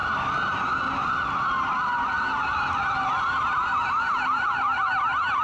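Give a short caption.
Sirens of Spartan Gladiator/Smeal fire trucks responding code 3 and drawing nearer.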